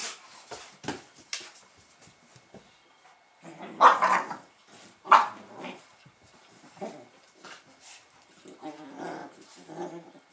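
Fila Brasileiro puppies play-fighting, growling and scuffling, with two loud sharp barks about three and a half and five seconds in.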